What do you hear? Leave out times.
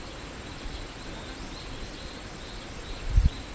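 Outdoor ambience.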